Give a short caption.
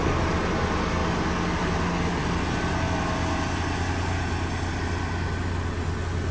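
LiuGong single-drum padfoot roller compactor running over loose soil and rock.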